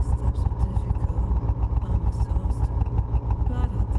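Snowmobile engine idling with a steady low rumble.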